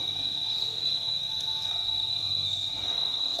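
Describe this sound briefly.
A continuous high-pitched insect trill, holding steady throughout.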